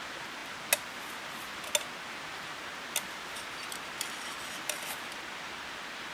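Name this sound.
utensil clink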